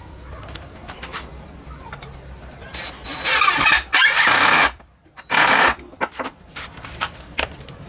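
A rooster crowing loudly about two and a half seconds in, then a second short loud burst after a brief gap, with faint knocks from wood being handled.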